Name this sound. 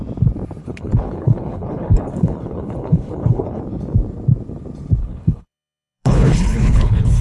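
heartbeat effect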